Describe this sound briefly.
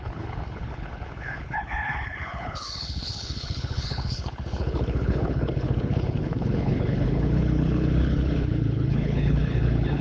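A motor vehicle's engine running steadily.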